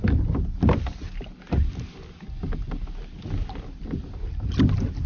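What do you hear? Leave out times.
A hooked fish splashing and thrashing at the water's surface beside a plastic fishing kayak, with irregular knocks and thumps.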